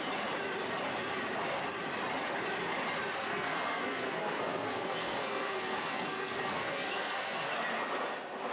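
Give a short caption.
Double-stack intermodal train's loaded well cars rolling past on steel rails.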